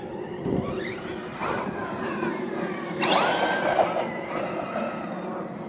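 Electric motor of an RC monster truck on a 4S LiPo whining as the truck accelerates and slows, its pitch rising and falling several times, with the loudest run-up about three seconds in.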